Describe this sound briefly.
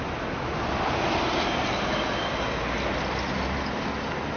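ND55 diesel locomotive's engine running under load as it slowly hauls a train of oil tank wagons, a low drone that shifts and swells, with the rumble of the wagons rolling over the rails.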